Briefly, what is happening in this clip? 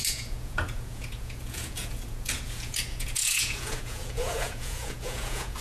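Double-sided tape being handled and pressed along a window frame.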